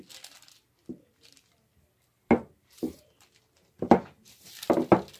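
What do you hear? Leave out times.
Baking paper crinkling and rustling as cookie dough is rolled out on it with a wooden rolling pin and pressed by hand, in irregular bursts.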